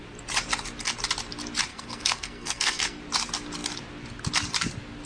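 Speedcube being turned rapidly by hand in a speedsolve: fast runs of sharp plastic clicks and clacks, with two brief pauses, one a little past halfway and one near the end.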